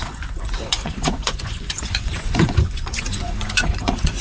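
Bowls and chopsticks clicking and clinking as a boat crew eats, many small sharp knocks, over the fishing boat's steady low engine rumble.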